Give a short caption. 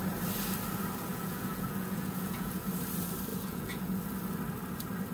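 Pit Boss pellet grill running at searing heat: a steady hum from its fan under the sizzle of steaks on the hot grate. A few light clicks of steel tongs come as the steaks are turned.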